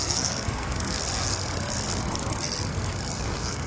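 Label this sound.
fish splash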